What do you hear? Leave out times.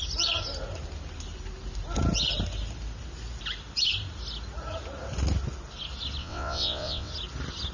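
Small garden songbirds, tits and sparrows, chirping.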